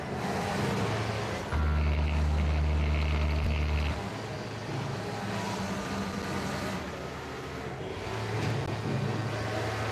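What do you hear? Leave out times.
Industrial sewing machines running in short bursts: a low hum that starts and stops abruptly.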